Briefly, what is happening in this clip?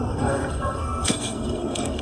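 A long-handled digging hoe chopping into the soil of a Chinese potato bed to dig up the tubers.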